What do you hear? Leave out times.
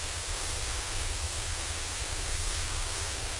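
Loud, steady static hiss with a strong low hum underneath, unchanging throughout.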